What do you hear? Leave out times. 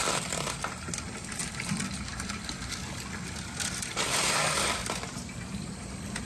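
Water pouring and splashing out of a clear plastic tube onto pavement, with glass marbles clicking as they roll and knock together inside the water-filled tube.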